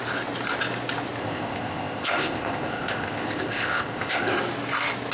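A few faint, scattered clicks and light rattles of fingers handling the opened plastic earmuff cup and its loose speaker, over a faint steady low hum.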